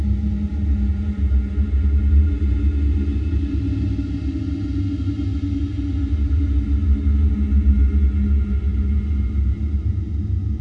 Soundscapes > Other
Light humming dark ambience background
bass, atmosphere, dark, dark-ambience, drone, dungeon, cave, dark-ambient